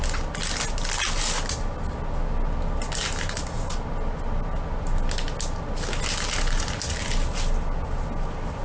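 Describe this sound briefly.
A plastic trading-card pack wrapper being torn open and crinkled in gloved hands, in several short crackly bursts.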